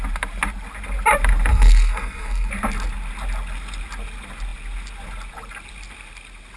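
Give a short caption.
Low wind rumble and handling noise on a camera mounted on a model floatplane: knocks and rustles as the model is carried and set on the water.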